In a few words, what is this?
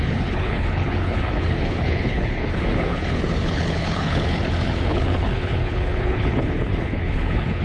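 motorcycle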